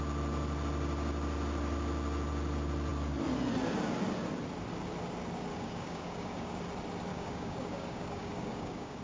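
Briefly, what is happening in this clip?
Mobile crane's diesel engine running at high revs.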